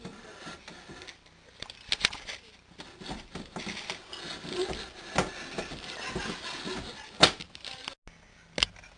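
Handling noise of plastic toys and the camera being moved: scattered light clicks, knocks and rustles, cut off abruptly once near the end.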